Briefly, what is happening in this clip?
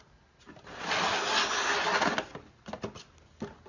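Paperboard panels of a folding tiered display stand being folded, slid and pressed into place by hand: irregular rustling and scraping of card with sharp clicks.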